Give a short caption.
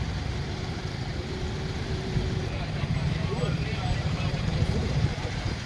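SUVs of a police convoy driving past on a road, engines running with a steady low rumble.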